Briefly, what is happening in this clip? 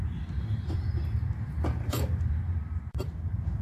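Small metal parts clicking and clinking as the fuel-tank fittings of a motorcycle are handled and fitted, a dozen or so separate clicks.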